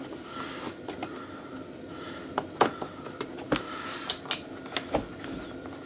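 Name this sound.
dash switch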